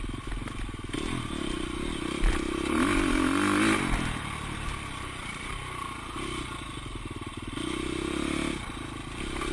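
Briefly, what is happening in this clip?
Off-road dirt bike engine heard from on the bike, revving up and falling off again over and over as it is ridden along a twisting trail, with occasional knocks and rattles.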